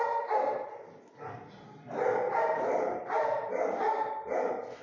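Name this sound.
dog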